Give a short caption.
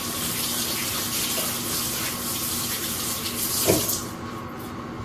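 Kitchen tap running into a sink.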